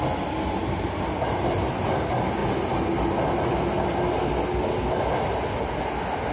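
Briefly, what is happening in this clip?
Kita-Osaka Kyuko 8000 series subway train pulling along the platform, its traction motors giving a whine that climbs in pitch as it gathers speed over rumbling, clattering wheels on the rails.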